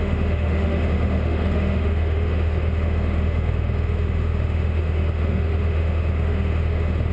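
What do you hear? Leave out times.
Single-engine light aircraft's piston engine and propeller running steadily at low power while taxiing, heard from inside the cabin as a loud, even drone.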